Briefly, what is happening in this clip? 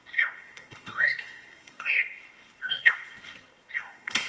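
New Zealand bellbird (korimako) singing.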